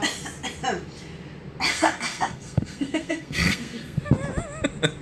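A woman coughing several times on request, short deliberate coughs to make the twins move during the ultrasound scan. A brief wavering voice comes near the end.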